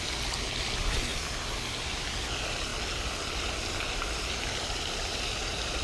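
Steady splashing hiss of a pond's spray fountain, with a few faint light clicks in the first second or so.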